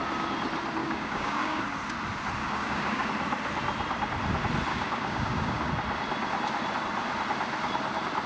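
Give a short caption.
Shantui crawler bulldozer working: its diesel engine runs steadily under load while the steel tracks clatter as it pushes soil.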